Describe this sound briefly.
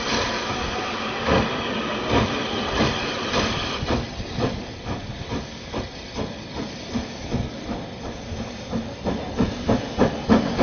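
Maunsell S15 class 4-6-0 steam locomotive, first standing and hissing loudly as steam escapes from its cylinder drain cocks.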